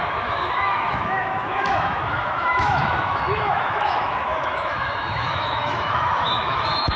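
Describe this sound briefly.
Volleyball tournament din in a large hall: many overlapping voices of players and spectators, with the sharp slaps of volleyballs being hit and bouncing on the court floors.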